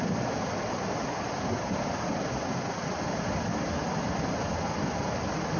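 Steady, even rumbling background noise with no distinct events; no bird call is heard.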